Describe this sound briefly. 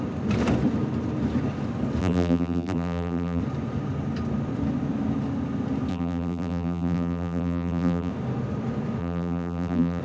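Cabin noise of an MCI D4500CL coach under way: its Cummins ISM diesel engine and Allison automatic transmission running steadily under road noise, with a few knocks from bumps.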